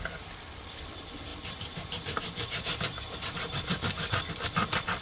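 Chili flakes being shaken from a small glass spice jar onto a dish, a quick run of repeated shaking rattles that starts about a second in and grows louder.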